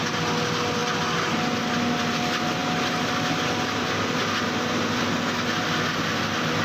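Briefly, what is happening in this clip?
Claas Jaguar 870 forage harvester running steadily under load while chopping maize, its engine and cutting and chopping gear making a loud, even machine noise with several steady tones.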